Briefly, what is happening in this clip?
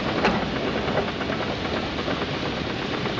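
1911 marine-type triple-expansion steam engine being started by its donkey engine.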